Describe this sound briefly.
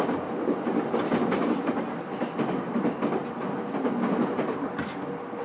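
Running noise of a JR East E231 series commuter train heard from inside a motor car: wheels rumbling and clattering over rail joints.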